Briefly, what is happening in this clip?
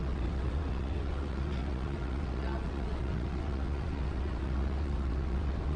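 MBTA Blue Line 700-series subway car standing at an underground platform with its doors open, its onboard equipment giving a steady low hum and rumble.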